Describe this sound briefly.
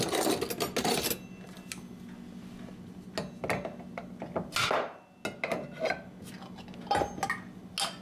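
A metal opener prying the flat lid off a glass canning jar of apple pie filling: scraping and clinking of metal on the lid.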